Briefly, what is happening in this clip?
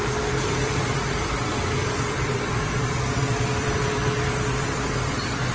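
High-speed blown film extrusion machine running in production: a steady machine hum from its motors and air blowers, with a faint held mid-pitched tone.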